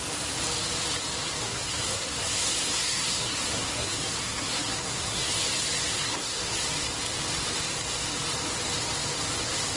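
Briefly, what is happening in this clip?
Minced beef frying in hot oil with aromatics, a steady loud sizzle.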